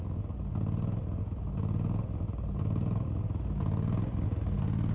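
Diesel engine of a 2011 Ford F-550 bucket truck idling steadily, a low, even rumble.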